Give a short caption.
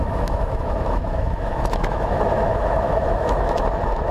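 Steady, muffled rush of wind and tyre-on-road noise picked up by a handlebar-mounted action camera on a fast road-bike descent, with a few small clicks from bumps in the road.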